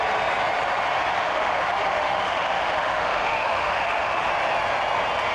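Crowd noise: a steady din of many voices with no break or swell.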